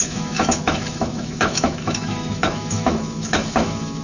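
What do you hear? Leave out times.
A silicone spatula stirring fusilli through a creamy tomato sauce in a stainless steel pan: irregular scrapes and clicks against the pan over the steady sizzle of the cooking sauce.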